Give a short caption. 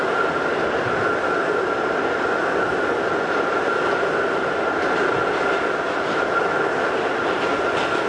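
Westinghouse-Amrail R68 subway car heard from inside, running at speed on an express run: a steady loud rumble of wheels and rails with a constant high whine, and a few faint clicks.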